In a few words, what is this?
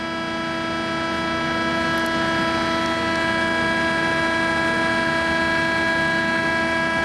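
hydraulic press brake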